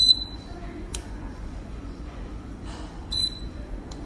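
Fipilock FL-P4 fingerprint padlock beeping as a finger on its sensor is read and it unlocks: two short high beeps at the start and another near the end. A sharp click comes about a second in.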